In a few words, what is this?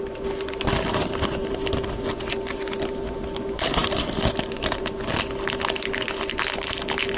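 plastic bag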